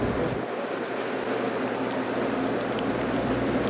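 JR Kyushu 783 series electric train standing at the platform, its onboard equipment giving a steady low hum. The deepest part of the hum drops away for about two seconds soon after the start, then returns.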